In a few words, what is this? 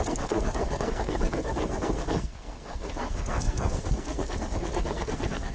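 cloth wiping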